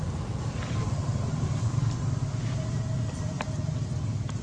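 Steady low rumble of outdoor background noise, with faint thin whistle-like tones in the first few seconds and one sharp click about three and a half seconds in.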